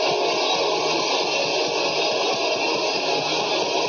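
A congregation praying aloud all at once: a steady, dense roar of many voices with no single voice standing out, and a faint low sustained tone underneath.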